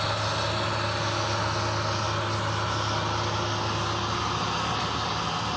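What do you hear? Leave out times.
Heavy diesel engines of a farm tractor and a fertilizer spreader truck working under load as the stuck truck is pulled out of the mud.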